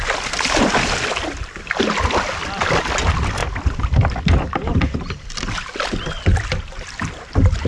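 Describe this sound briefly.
Wind gusting on the microphone over choppy river water, with scattered clicks and knocks from the reel and kayak as a fish is played on a bent rod.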